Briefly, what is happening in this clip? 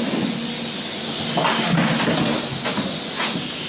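Scattered clicks and taps of a puppy's claws on a tile floor during play, coming in short clusters, over a steady low hiss.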